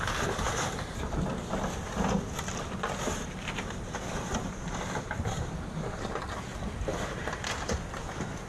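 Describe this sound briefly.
Loaded steel wheelbarrows being pushed over rough, gravelly sand.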